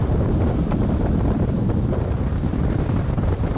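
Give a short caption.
Loud, steady wind rushing and buffeting over the microphone of a camera mounted on a hang glider in flight under aerotow.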